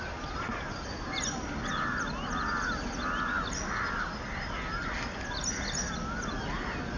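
Several birds calling over each other in a continuous chorus: arched calls repeating about twice a second, with thin high chirps mixed in, over a steady low background noise.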